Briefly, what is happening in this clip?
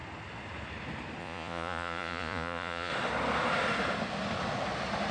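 Road vehicles passing.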